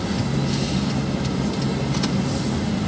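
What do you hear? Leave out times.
Car engine and road noise heard from inside the cabin while driving slowly, a steady low hum whose pitch shifts now and then.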